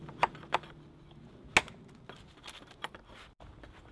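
A large bushcraft knife chopping into a wooden pole: a series of sharp, irregularly spaced chops, the loudest a little under two seconds in.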